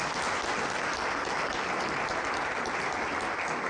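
Audience applauding, with many people clapping steadily.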